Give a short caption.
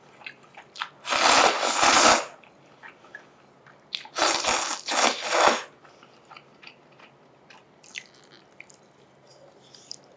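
Shin Ramyun instant noodles being slurped from a bowl.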